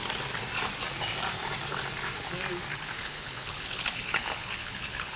Alnwick Gardens, Alnwick, UK - A canter round the adventure golf course ...
A canter round the adventure golf course ... Alnwick Gardens ... lavalier mics clipped to baseball cap ... background noise ... voices ...